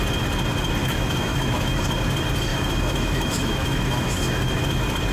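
Diesel train running steadily: an even low engine hum with two steady high-pitched whines above it.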